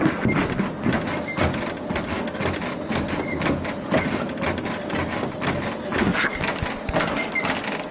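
Treadmill running at a jogging pace: the belt and motor running with irregular thuds of feet landing on the deck.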